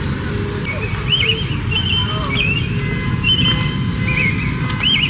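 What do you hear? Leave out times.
Outdoor ambience: a steady low rumble.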